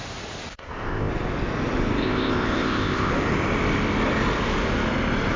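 A waterfall's steady rush for about a second, then a sudden cut to louder steady road-traffic noise.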